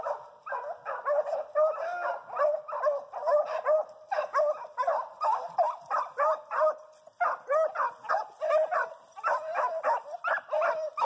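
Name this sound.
beagle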